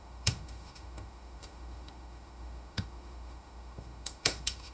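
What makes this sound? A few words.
cable connector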